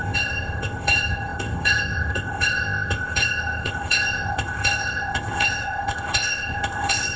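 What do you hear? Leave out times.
MBTA commuter rail push-pull train rolling slowly into a station, cab car leading, with a steady low rumble.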